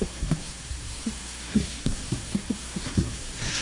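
Steady low electrical hum through the lectern microphone and sound system, with a series of soft, irregular low thumps.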